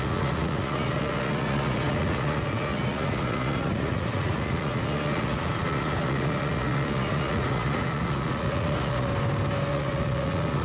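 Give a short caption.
Snowmobile engine running steadily at cruising speed, heard from aboard the moving sled.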